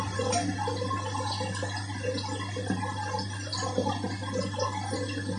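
LG WD-80490S front-loading washing machine in its wash phase: wet laundry tumbling and sloshing in the drum over a steady motor hum.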